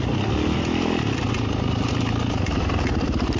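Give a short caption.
Yamaha YZ450F dirt bike's single-cylinder four-stroke engine running under constant throttle changes, its pitch rising and falling again and again as it is revved and eased off.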